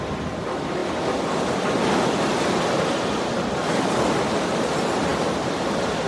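Steady rushing of wind and surf, swelling slightly about one and a half seconds in.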